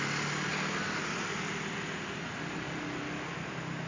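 Street traffic: a scooter and then a car passing close by, under a steady low engine hum and road noise.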